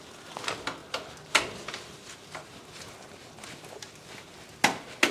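Torque screwdriver working the terminal screws of a three-phase surge protection device: scattered light ticks and clicks, with two sharper clicks close together near the end, typical of the driver's clutch slipping as it reaches its 3.5 Nm setting.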